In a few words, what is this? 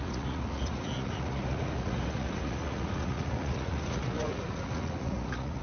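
car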